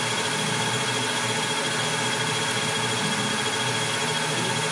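Metal lathe running steadily with its chuck spinning, machining the muzzle end of a steel rifle barrel: an even motor and gear hum with a thin constant high whine.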